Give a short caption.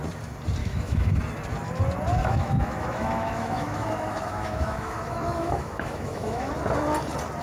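A horse's hoofbeats on arena dirt as it canters a jumping course.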